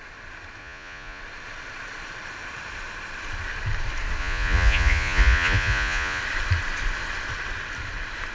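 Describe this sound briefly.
Rushing whitewater of a river rapid churning around a kayak, with paddle strokes and waves splashing against the hull.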